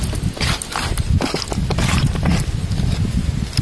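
Hands kneading small raw eels into a chili marinade on a banana leaf: soft, irregular wet squelches and slaps of slippery flesh.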